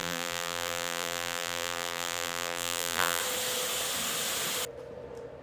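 Shop vac running as the vacuum source under a vacuum table, a steady airy hiss of suction through the MDF top as a sheet is held down, with a light tap about three seconds in; it cuts off suddenly shortly before the end.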